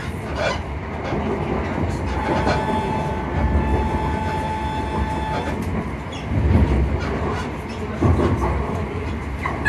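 Passenger train carriage running on the rails, heard from inside: a steady low rumble with a few louder thumps about three and a half, six and a half and eight seconds in. A thin steady whine sounds over it from about two and a half to five and a half seconds in.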